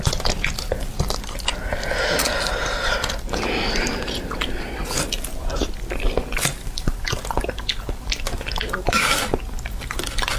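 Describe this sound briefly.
Close-miked mouth sounds of a person eating braised bone marrow: wet chewing, lip-smacking and biting, heard as many short, irregular clicks.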